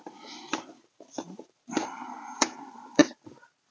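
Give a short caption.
Scattered clicks, taps and light rattles of a 10 mm wrench and metal and plastic engine-bay parts being handled while a fastener is taken off.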